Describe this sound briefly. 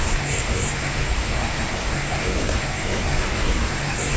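A loud, steady hiss fills the whole stretch without change. A small bird chirps faintly and high-pitched a few times over it.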